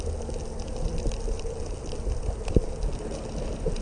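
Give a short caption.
Underwater ambience heard through a camera's waterproof housing.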